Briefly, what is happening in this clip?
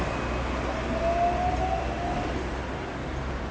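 Hong Kong double-deck tram starting and running.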